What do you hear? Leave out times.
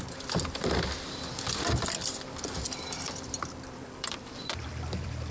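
Boat motor running steadily at trolling speed, with several bursts of clicking and rattling from fishing gear being handled on board.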